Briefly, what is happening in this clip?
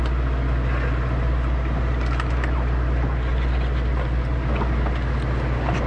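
Steady low drone of a sportfishing boat's engine running, with water and deck noise over it.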